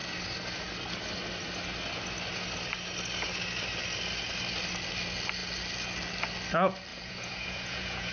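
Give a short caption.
Motorised toy train running on its track: a steady small-motor and gear whir with a few faint clicks.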